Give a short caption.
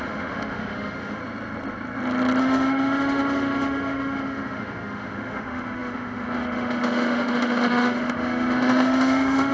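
Triumph Tiger Sport's three-cylinder engine, heard from on board while riding, revving up and easing off again and again, its pitch rising and falling several times as it accelerates and slows.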